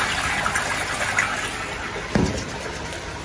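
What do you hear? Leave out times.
Water trickling and splashing steadily in a running fish quarantine tank.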